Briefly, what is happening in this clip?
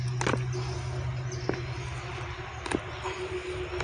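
Cassava roots snapping in hard, dry soil as the plant is rocked and pulled up by its stem.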